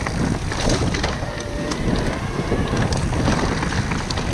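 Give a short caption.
Wind buffeting the camera microphone over the constant rattle and clatter of an electric mountain bike and its tyres running fast over rocky, gravelly singletrack, with many small knocks from the trail.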